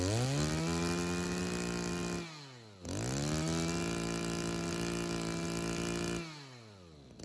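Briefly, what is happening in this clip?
Mitsubishi TL26 brush cutter's 26 cc two-stroke engine idling roughly.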